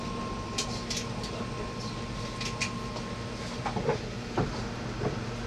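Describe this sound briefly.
Passenger train running at speed, heard from inside the car: a steady hum of motors and wheels on the rails, with scattered clicks and knocks from the track.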